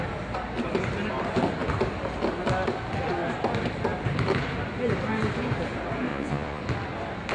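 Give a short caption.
Indistinct crowd chatter in a gymnasium.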